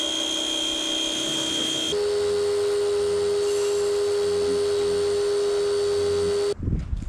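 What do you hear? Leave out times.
Pressure washer running with a steady whine.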